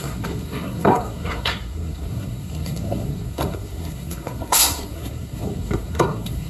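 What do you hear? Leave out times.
Kittens pawing and scrambling at a cardboard box: faint scuffs and soft taps.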